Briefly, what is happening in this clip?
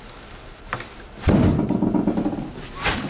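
Carpeted 3/4-inch plywood hatch lid on a boat's bass deck dropped shut onto its wooden frame: a small click.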